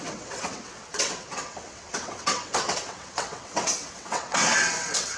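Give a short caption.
Handling noise from work on a Briggs & Stratton lawn tractor engine as a part is worked loose and lifted off: a string of light clicks and knocks.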